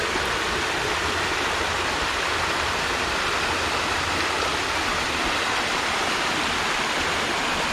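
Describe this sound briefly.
Shallow stream running over pebbles and rocks below a small waterfall.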